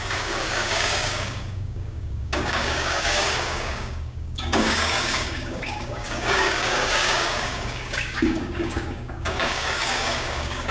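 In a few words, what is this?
transmission fluid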